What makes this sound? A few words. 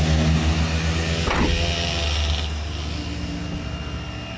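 car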